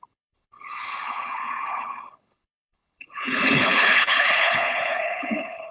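A person breathing deeply close to a microphone: two long breaths, the second louder and longer, like a sigh.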